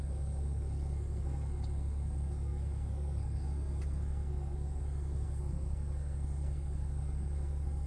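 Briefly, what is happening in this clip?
Boeing 717's rear-mounted Rolls-Royce BR715 turbofans heard inside the cabin at taxi, from a seat right beside them: a steady low drone with a faint whine.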